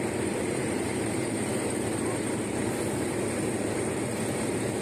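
Heavy diesel road-paving machinery running with a steady drone while the road's final bitumen coat is laid.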